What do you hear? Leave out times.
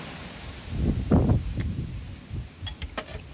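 Steady hiss of wind and sea surf on the microphone.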